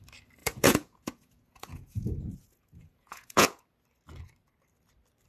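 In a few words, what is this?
sticky tape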